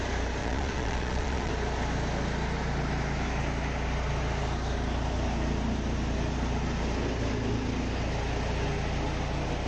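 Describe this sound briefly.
Tractor-PTO-driven chaff cutter running steadily and chopping green fodder as it is fed in, over the mini tractor's engine hum; a loud, even, unbroken din.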